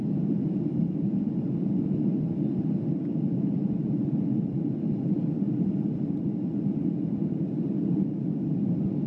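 Boeing 737-500 heard from inside the passenger cabin in flight: its CFM56-3 jet engines and the airflow make a steady, low cabin rumble that stays even throughout.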